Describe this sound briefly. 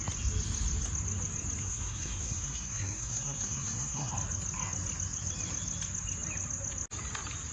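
Insects trilling steadily.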